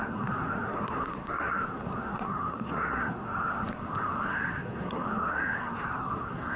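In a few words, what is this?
animal call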